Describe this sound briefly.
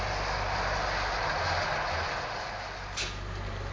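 Komatsu crawler bulldozer's diesel engine running steadily.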